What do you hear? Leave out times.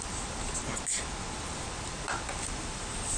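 Computer keyboard keystrokes: a few scattered key clicks.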